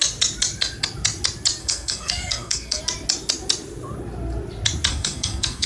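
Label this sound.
cat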